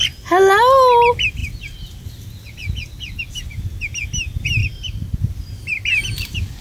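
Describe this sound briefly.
A coop full of young chickens peeping and cheeping, with many short high chirps in quick runs throughout.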